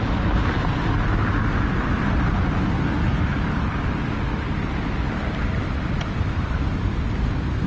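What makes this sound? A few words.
wind noise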